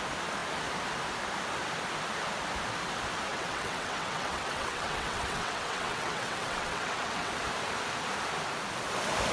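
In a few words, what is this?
stream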